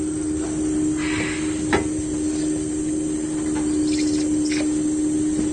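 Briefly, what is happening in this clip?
Steady high-pitched insect drone over a steady low hum, with a brief rustle and a couple of faint clicks.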